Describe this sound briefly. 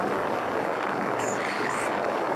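Motorcycle riding at speed: steady wind rush over a helmet-mounted camera, with the engine running underneath.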